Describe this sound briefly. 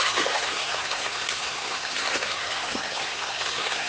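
Shallow stream trickling over rocks, with occasional light clicks.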